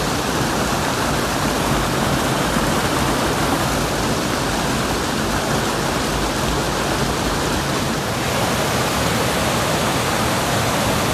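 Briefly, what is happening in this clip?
Rain-swollen stream water pouring over concrete weirs.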